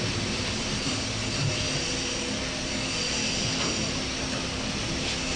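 A steady machine-like hum runs throughout, with a couple of faint knocks as the rusted turret collector ring is worked by hand.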